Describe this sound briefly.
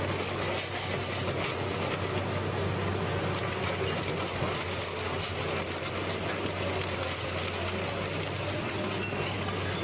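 Industrial car shredder running: a loud, steady, dense noise over a constant low hum, unbroken throughout.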